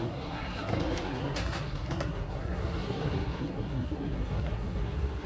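Mack Wild Mouse coaster car climbing its chain lift hill: the lift chain and drive run steadily with a low rumble and rattle, with a few scattered metallic clicks in the first half.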